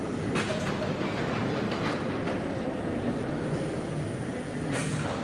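Victorian James Watt & Co. steam beam engine running, a steady mechanical clatter and rumble from its rods, valve gear and pumps. A few sharper noises stand out: about half a second in, around two seconds, and near the end.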